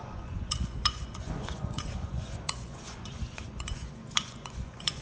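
A spoon stirring marinade in a small bowl, with irregular clinks against the bowl's side.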